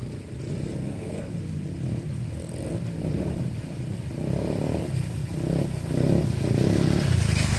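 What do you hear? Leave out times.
Dirt-bike engines revving unevenly as trail motorcycles ride up a shallow, rocky river bed, with water splashing and hissing under the wheels.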